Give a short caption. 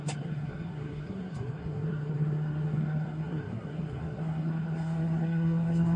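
Cabin noise of a Boeing 737-800 with its CFM56 jet engines running: a steady low hum over a broad rushing drone.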